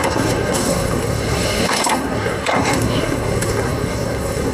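A wrench clinking against the tractor's steel frame: a few sharp metallic clinks, the loudest about two seconds in and another just after, over a steady low hum.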